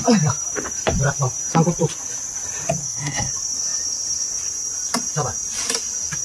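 Insects keep up a steady, high-pitched drone, with a few sharp knocks scattered through it.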